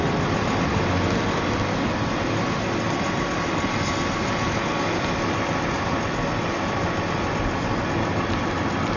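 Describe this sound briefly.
Airbus A320 jet engines running at takeoff thrust: a loud, steady rushing noise with a faint whine in it as the airliner rolls down the wet runway and lifts off.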